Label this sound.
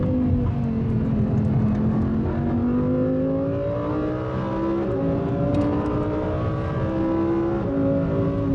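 car engine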